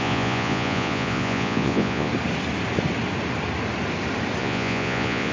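Steady road traffic on a wet highway: scooters, motorcycles and cars passing with tyre noise on the wet surface, and wind on the microphone.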